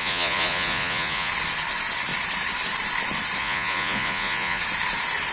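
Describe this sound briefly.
Small model steam engine hissing steadily as steam vents, with its pop-off valve starting to open under rising boiler pressure.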